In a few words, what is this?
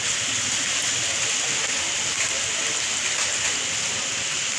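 rain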